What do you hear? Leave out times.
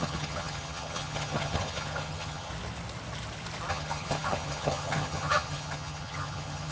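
Canada geese honking on a pond.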